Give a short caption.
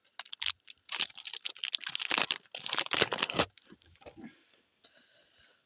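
A trading-card pack wrapper being torn open and crinkled by hand.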